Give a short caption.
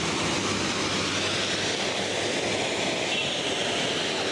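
Anar (flowerpot fountain firework) spraying sparks with a loud, steady hiss.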